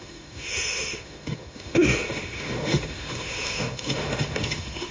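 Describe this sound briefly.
Small hard objects being handled.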